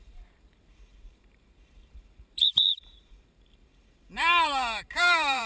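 A short, high whistle in two quick pips about two and a half seconds in, a handler's signal to a bird dog working the field. Near the end a loud voice calls out twice in long, falling calls.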